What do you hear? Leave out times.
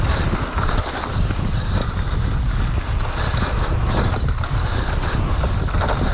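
Wind buffeting the microphone of a bike-mounted or helmet camera as a mountain bike descends a dirt singletrack at speed, with steady tyre noise on the dirt and scattered knocks and rattles from the bike over bumps and roots.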